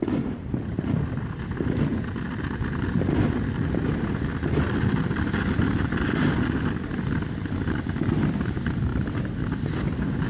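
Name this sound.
firework fountain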